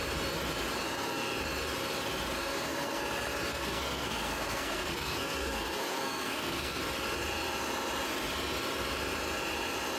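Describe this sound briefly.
Cuisinart electric hand mixer running at a steady speed, its beaters churning thick cake batter in a bowl.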